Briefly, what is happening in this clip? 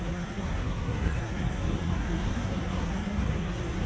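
Irvine 53 two-stroke glow engine of a radio-controlled model plane running steadily in flight, heard from a wing-mounted camera under heavy wind rush.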